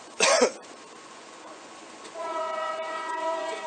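A train horn sounding a steady chord of several pitches, starting a little past two seconds in and holding. Before it, about half a second in, comes a short burst of noise.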